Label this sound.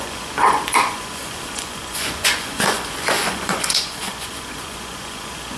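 hand handling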